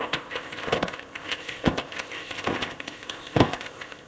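Hand-cranked rotary drum grater shredding frozen butter: a steady run of clicks and rattles from the turning crank and drum, with a louder knock about once a second.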